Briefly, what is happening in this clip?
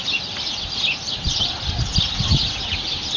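Small birds chirping busily and continuously in a dense, rapid chatter.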